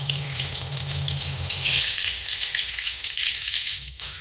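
Whole spices, bay leaves and cumin seeds, sizzling in hot mustard oil in a metal kadhai: a dense crackle of many small pops.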